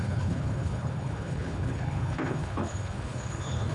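Steady low background rumble. About two and a half seconds in come two sharp knocks of kitchen utensils, a third of a second apart.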